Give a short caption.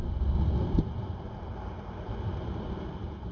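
A person jumping feet-first into a river.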